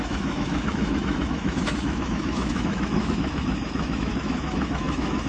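A 1948 John Deere B tractor's two-cylinder engine running steadily.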